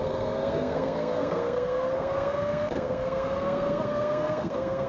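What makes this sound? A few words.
motorcycle engine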